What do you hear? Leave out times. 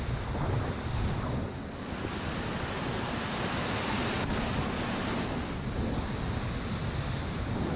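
Whitewater rushing and churning around a small inflatable raft as it runs a rapid, with wind buffeting the microphone.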